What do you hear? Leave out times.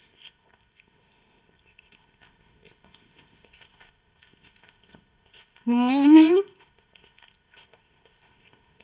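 Eating close to the microphone: faint, scattered wet mouth clicks and soft crunches of a burger being chewed.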